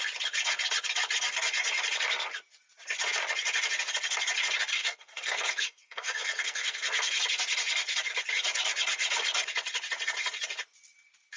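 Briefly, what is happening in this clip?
Stanley hand plane shaving a thin sapele board held in a vise, a run of rasping strokes with short breaks between them, while the board is thicknessed down to a scribed line.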